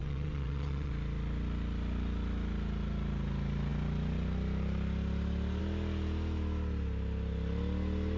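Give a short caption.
Side-by-side UTV engine pulling hard under load as the machine climbs a steep slickrock face, its pitch rising and falling with the throttle.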